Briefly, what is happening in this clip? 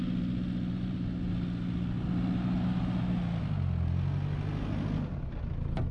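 Four-wheel drive's engine running steadily while driving a sandy track.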